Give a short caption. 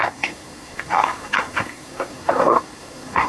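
Irregular clinks, clicks and rattles of hand tools and sockets being handled during a car repair.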